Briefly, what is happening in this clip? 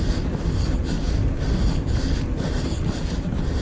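Mountain bike riding fast over a dirt track: tyre rumble and rattling clicks from the bike under steady wind buffeting on the microphone.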